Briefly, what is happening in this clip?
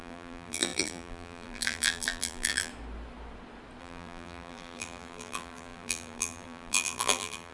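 Several short clusters of quick clinks and taps from a metal stirring rod working against a small cup over a plastic mixing bowl, scraping the leftover scent out of the cup with the soap mix.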